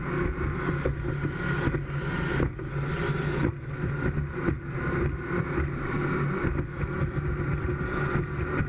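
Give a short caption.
Performance powerboat running at speed: the engines' steady drone mixed with rushing wind and frequent knocks of the hull slapping the chop.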